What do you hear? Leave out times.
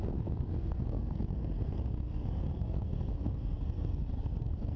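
Kawasaki Ninja 300 parallel-twin engine running at a steady cruising speed, heard from a camera mounted on the fuel tank, with a heavy low rumble of wind on the microphone.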